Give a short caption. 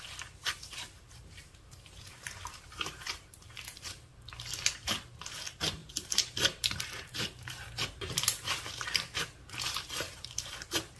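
Hands kneading, squeezing and pressing a large lump of glossy slime mixed with glitter and small beads, giving irregular clicks and pops.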